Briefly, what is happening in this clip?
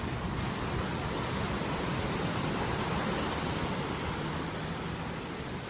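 Heavy shorebreak surf: a steady noise of waves breaking and foaming whitewater washing up the sand, swelling and easing slightly as the waves come in.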